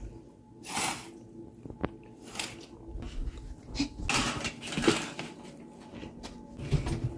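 Soft rustling and shuffling handling noises, coming in several short bursts, with one light sharp knock: a child moving about on carpet and the handheld camera being moved.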